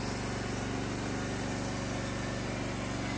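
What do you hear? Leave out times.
Wood-Mizer LX55 portable band sawmill running on its 14 hp Kohler engine while the band blade saws along a white pine cant, a steady engine drone.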